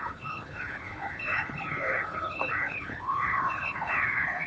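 A chorus of many small birds chirping at once, with dense, overlapping short whistled notes.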